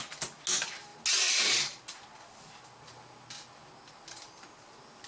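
Cordless electric screwdriver driving a screw into a laptop motherboard: a few sharp clicks, then one short, loud burst of the tool running, under a second long.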